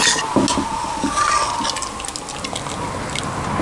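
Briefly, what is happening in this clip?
Ceramic bowls, spoons and pots being handled: a series of separate light clinks and knocks.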